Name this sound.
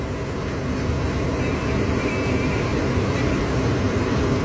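truck engine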